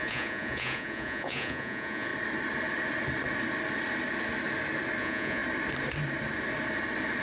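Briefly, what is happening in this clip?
Kitchen knife cutting peeled arracacha into chunks on a cutting board.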